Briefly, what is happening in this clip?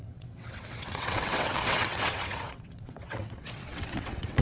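Hands rustling and scraping the white wrapping paper and cardboard of a shoebox while unpacking sneakers.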